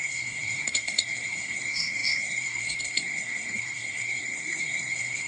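Steady high-pitched trilling of night insects, with two short runs of three or four sharp clicks about a second and a half and two and a half seconds in.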